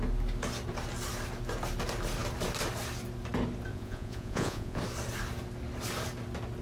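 Spatula stirring thick cake batter in a stainless steel mixing bowl: soft scraping and scattered light knocks against the bowl, with one sharper knock about three and a half seconds in. A faint steady hum runs underneath.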